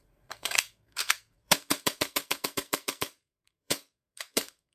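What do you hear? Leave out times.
Sharp mechanical clicks from a Tokyo Marui Glock 19 gas blowback airsoft pistol being worked by hand after reassembly.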